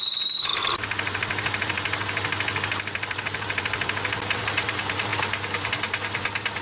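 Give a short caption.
Metalworking lathe running with its chuck spinning.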